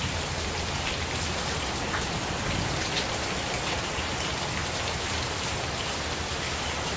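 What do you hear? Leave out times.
Heavy rain falling steadily, with individual drops ticking on surfaces close by and a low rumble underneath.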